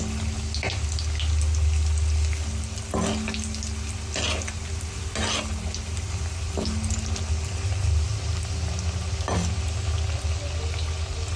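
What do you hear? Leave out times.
Breaded vegetable cutlets deep-frying in hot oil in an iron kadai, a steady sizzle.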